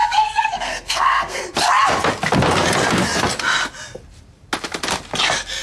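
A woman's held cry, then a loud thudding crash and scuffle lasting over a second as she is shoved against the wall and onto a chair, followed by a few lighter knocks.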